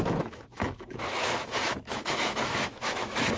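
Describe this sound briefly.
Metal parts of an outboard's propeller shaft scraping, rubbing and clicking as the thrust washer is worked off for greasing.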